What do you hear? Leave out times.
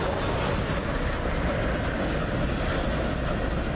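Freight train rolling past.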